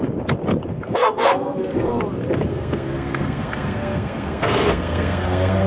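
Wind buffeting the microphone, with sharp taps at the start and a couple of short, high yelping cries about a second in. A van's engine passes close by near the end and is the loudest thing heard.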